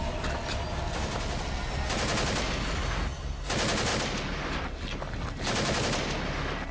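Three bursts of rapid automatic gunfire, each about a second long, starting about two, four and six seconds in, with scattered single sharp cracks before them.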